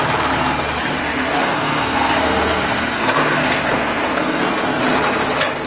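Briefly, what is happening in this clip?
Power drill with a step drill bit boring through a 1.0 mm steel sink.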